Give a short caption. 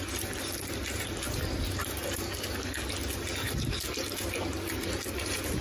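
Rottweiler puppy eating softened kibble and egg from a metal bowl.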